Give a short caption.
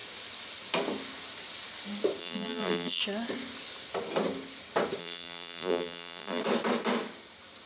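Pineapple curry sauce simmering in a frying pan, a steady faint bubbling hiss.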